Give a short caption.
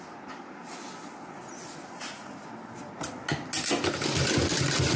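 Sewing machine running in two bursts of fast stitching, sewing a folded hem into white apron fabric, with a couple of sharp clicks before the first burst.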